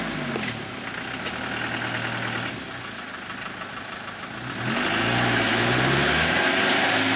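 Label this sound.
car engine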